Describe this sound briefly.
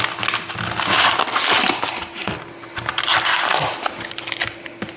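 Upper Deck Series 1 hockey card packs in shiny wrappers crinkling and rustling in irregular bursts as they are pulled from the cardboard box and stacked, with sharp clicks and taps as packs are set down on the table.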